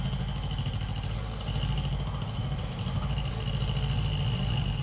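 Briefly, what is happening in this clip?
Electric hand mixer running steadily with a constant motor whine, its beaters whisking eggs and vanilla sugar in a glass bowl.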